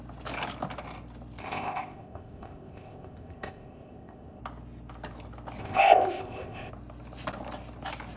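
Plastic toys on a baby walker's activity tray clicking and rattling as a baby handles them, in scattered short clicks. A baby's short vocal sounds come through as well, the loudest a brief pitched squeal about six seconds in.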